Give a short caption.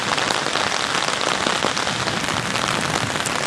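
Steady rain, with many single drops tapping sharply on the umbrella overhead.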